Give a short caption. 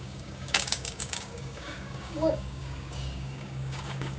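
Metal spatula clinking and scraping against an iron kadhai while grated carrot is stirred into boiling milk.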